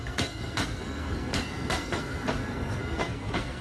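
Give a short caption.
A push-pull commuter train passes, cab car first.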